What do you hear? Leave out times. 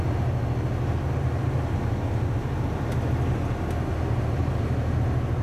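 Steady engine drone and road noise inside a semi-truck cab on the highway.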